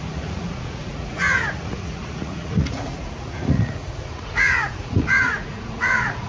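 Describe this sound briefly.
Crows cawing in short runs: two caws.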